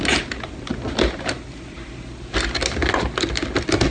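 Scissors cutting the sides of a cardboard action-figure box: a scatter of short snips and crinkles, with a pause in the middle and busier cutting near the end.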